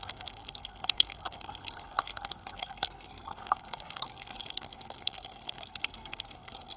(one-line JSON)
{"title": "Loix, France - Small stream", "date": "2018-05-20 15:45:00", "description": "A small stream, during a very low tide on the beach of Loix. Just near is fort du Grouin, an old bunker converted to a house now.", "latitude": "46.23", "longitude": "-1.41", "timezone": "Europe/Paris"}